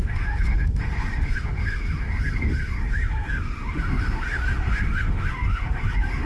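Spinning reel cranked hard while fighting a fish, its gears giving a whine that rises and falls in pitch with the turns of the handle, over a low rumble of wind on the microphone.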